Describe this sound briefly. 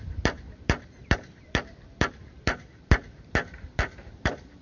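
Hammer driving nails into a wooden pole of a building frame.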